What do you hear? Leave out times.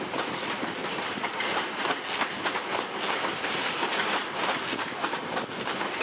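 Freight train wagons rolling past close by, their steel wheels clicking rapidly over the rail joints amid steady rattling track noise.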